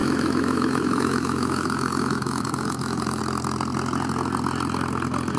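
P-51D Mustang's Packard Merlin V-12 engine running at low taxi power, a steady low rumble that grows a little quieter about halfway through as the aircraft moves past.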